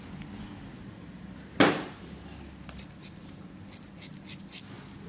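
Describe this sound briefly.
Cut-throat razor with a disposable blade scraping through lathered beard hair on the neck: a dense crackle of fine, crisp ticks as the blade cuts the hair.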